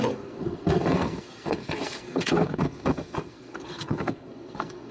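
Irregular knocks and clatter of white PVC sink drain parts and their slip nuts being handled and fitted together under a sink cabinet, with several sharp taps spaced unevenly.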